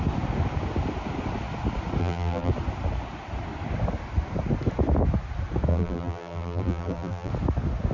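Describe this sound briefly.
Wind gusting over a phone microphone in irregular, rumbling buffets, with the rush of the sea along a cruise ship's hull underneath.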